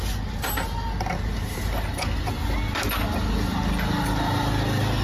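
A few sharp metal clicks, about a second in and again about three seconds in, as a motorcycle cylinder block is worked down over its piston and rings onto the crankcase. A steady low engine rumble runs underneath.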